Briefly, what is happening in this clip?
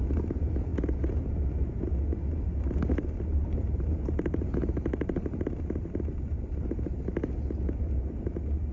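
Off-road vehicle driving along a gravel track: a steady low rumble of engine and tyres.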